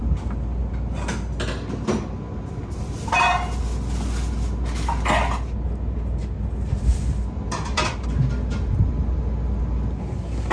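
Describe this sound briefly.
Kitchen work noise: a series of knocks and clatters from pots, utensils and ingredients being handled.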